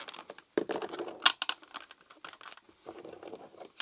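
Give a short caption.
Hard plastic trim of a Mercedes door card being pried apart with a plastic trim tool: retaining clips snapping loose among scraping and rattling of the panels, in a run of sharp clicks with scraping and rustling between them.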